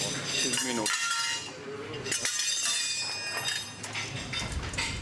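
Metal tire levers clinking and scraping against a spoked dirt-bike wheel rim and the steel tire-changer stand as a knobby tire is levered over the rim. The sound is a run of sharp metallic clinks with brief high ringing.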